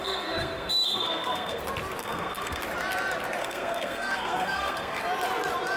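A referee's whistle sounds once about half a second in, a short shrill blast that starts the wrestling again, over the steady chatter of the crowd in the hall.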